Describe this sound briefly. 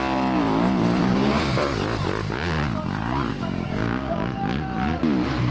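Enduro dirt-bike engines revving, their pitch rising and falling repeatedly as the throttle is opened and closed.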